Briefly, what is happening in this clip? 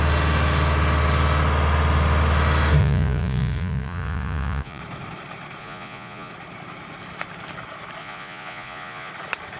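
Kubota crawler combine harvester's diesel engine running steadily, with a strong low hum.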